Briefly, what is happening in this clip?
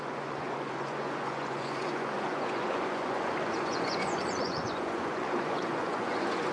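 Steady rushing of a river's current.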